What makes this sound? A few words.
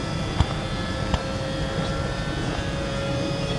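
RC plane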